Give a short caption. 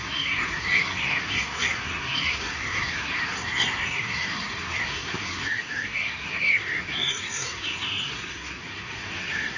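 Several songbirds singing at once: many overlapping chirps and short warbled phrases, with a higher, repeated call pattern above them, over a soft steady background hiss.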